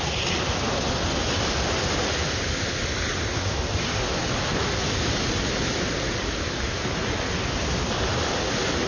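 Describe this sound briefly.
Steady surf washing on the shore, with a strong wind buffeting the microphone in gusty low rumbles. A few faint knocks are heard.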